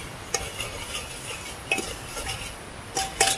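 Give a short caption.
A steel ladle clinking against the metal of a Hawkins pressure cooker as the cook works it in the pot: about five short ringing clinks.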